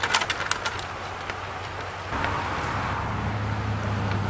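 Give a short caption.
Crayfish being emptied from a wire-mesh trap into a plastic bucket.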